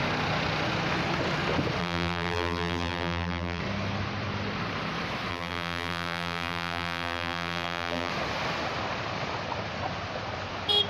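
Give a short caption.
Traffic crossing a flooded bridge: engines rumbling and tyres washing through water.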